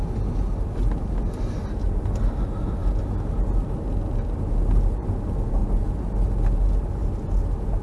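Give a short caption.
A car driving slowly on a gravel road, heard from inside the cabin: a steady low rumble of engine and tyres.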